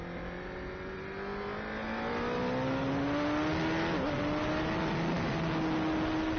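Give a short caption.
Sport motorcycle engine heard from on board at speed, with heavy wind rush on the microphone.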